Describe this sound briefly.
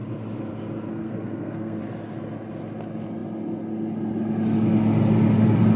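A Mabe refrigerator running.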